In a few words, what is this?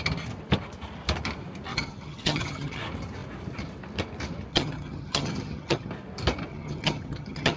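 clicks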